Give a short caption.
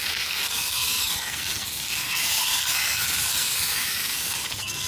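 WLtoys K989 mini RC car running on rough asphalt: its small electric motor and gears whine, rising and falling in pitch as it speeds up and slows, over a steady hiss of tyres on the road.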